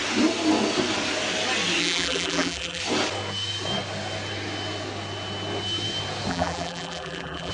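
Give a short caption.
Vacuum cleaner running steadily with a low hum and a hiss.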